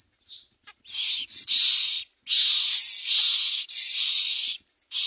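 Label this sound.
bird chicks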